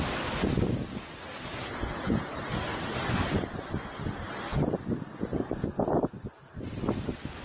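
Wind buffeting the camera microphone outdoors: a steady rushing noise with irregular low rumbles and thumps.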